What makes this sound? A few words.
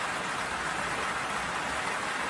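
rain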